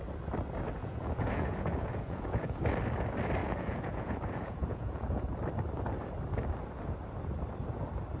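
Wind buffeting the microphone while moving along a road, a steady low rumble with a few brief gusts.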